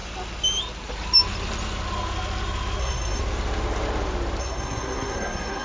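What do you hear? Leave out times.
A short chime-like tone.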